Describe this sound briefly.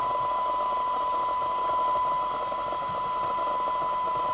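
Mustang 3000 FM CB radio's speaker giving a steady test tone with a hiss behind it, as the receiver picks up the signal generator during alignment. The IF transformer coil being tuned has a broken core.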